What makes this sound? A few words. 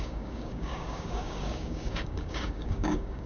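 tap water; cleaver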